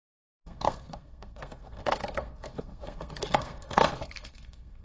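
Hands handling a small plastic toy figure and its cardboard packaging: a run of light clicks, taps and rustles, with the loudest knocks about two and four seconds in. It starts a little under a second in, after a moment of dead silence.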